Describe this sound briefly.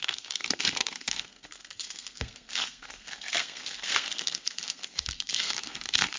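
Plastic wrappers of baseball card packs crinkling and tearing as packs are ripped open and handled by hand, with a few low thuds along the way.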